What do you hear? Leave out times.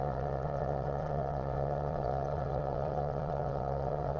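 Steady, unchanging hum of an aquarium pump, heard underwater through the tank water, a low drone with a hiss above it.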